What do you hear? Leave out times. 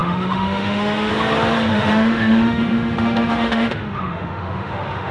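Polaris Slingshot three-wheeler drifting, its four-cylinder engine revving up and down while the driven rear tyre squeals and skids. There are several passes, and the sound changes abruptly a few times.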